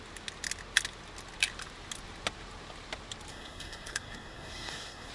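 Eggs being cracked and opened over a metal bowl: a scattering of sharp, irregular taps and clicks from eggshell and metal.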